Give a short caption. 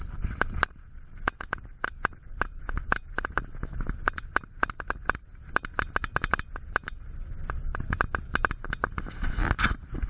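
Handling noise from a camera carried at the hip while walking: a steady low rumble with rapid, irregular clicking and scraping as clothing rubs against the microphone.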